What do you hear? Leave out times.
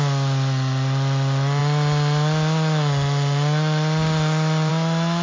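Chainsaw at full throttle cutting through a felled log, its pitch sagging and recovering as the chain loads up in the wood.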